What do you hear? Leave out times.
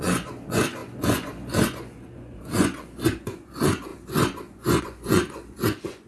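Dressmaking shears cutting through stretch velvet fabric.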